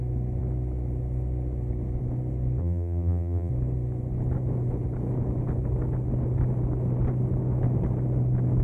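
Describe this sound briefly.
Small motorboat's engine running at a steady pitch.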